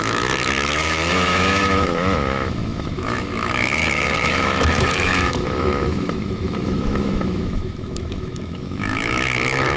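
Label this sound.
motorcycle engine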